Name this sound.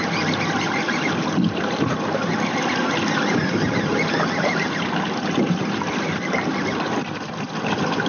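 water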